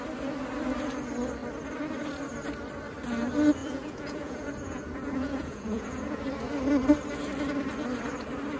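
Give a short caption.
Many honeybees buzzing together in a steady, wavering hum, with a few louder swells as single bees pass close.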